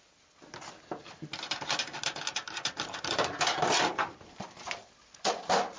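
A camper's exterior storage hatch being opened, then gear rustling and clattering as it is rummaged through inside the compartment, with louder knocks about three and a half seconds in and again near the end.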